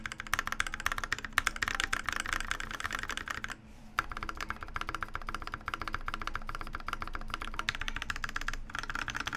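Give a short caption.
Fast typing on mechanical keyboards: a dense, steady stream of keystrokes on a red TGR Alice with brass plate, lubed Gateron Black Ink switches and GMK keycaps.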